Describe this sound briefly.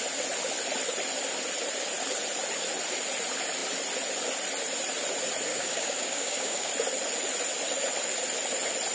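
Small forest stream trickling over a rocky step into a pool: a steady, even rush of running water. A thin, steady high-pitched tone sits above it throughout.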